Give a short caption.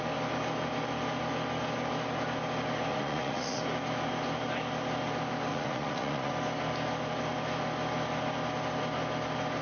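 GM TDH-5303 bus's two-stroke Detroit Diesel engine running steadily at an even pitch, with road noise, as if cruising at constant speed.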